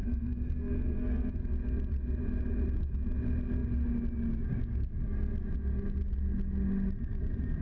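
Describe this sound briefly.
Motorcycle engine running at road speed.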